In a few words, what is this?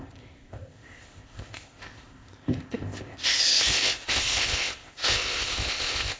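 power drill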